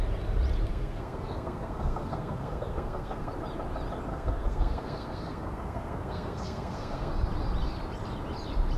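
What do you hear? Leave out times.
Small birds chirping and singing over a low, uneven outdoor rumble.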